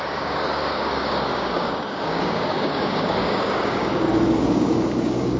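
GAZ Sobol 4x4 van with automatic gearbox, all differentials locked and in low range, driving under load through deep untracked snow. The engine works hard over the rush of tyres churning snow, and it is loudest about four to five seconds in.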